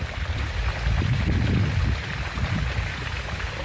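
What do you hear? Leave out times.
Fountain jets splashing steadily into a garden basin.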